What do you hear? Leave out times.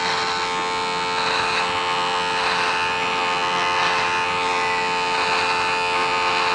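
Electric hair trimmer running with a steady buzz while its blade cuts outline lines into short hair at the nape, the cutting hiss shifting as it is drawn along.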